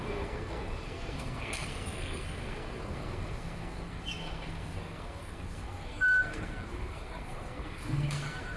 Wanfang Hospital Station - soundwalk
walking in the MRT Station, Sony PCM D50 + Soundman OKM II
Wenshan District, Taipei City, Taiwan, 30 September 2013, 18:14